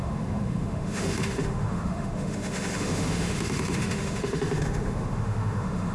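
Three short runs of quick, light clicks and scratches over a steady low hum, as a Chinese red-headed centipede lunges at metal tweezers and scrambles across the hard plastic floor of its enclosure.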